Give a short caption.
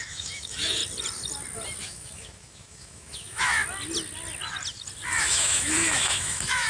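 Small birds chirping and chattering, many short, quick calls overlapping.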